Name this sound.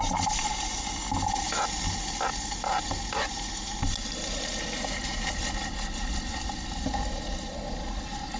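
frying vegetables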